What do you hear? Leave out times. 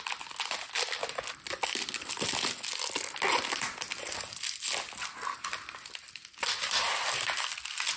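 Plastic bubble wrap crinkling and rustling in irregular bursts as it is handled and wrapped around crystal pieces, with a few short pauses.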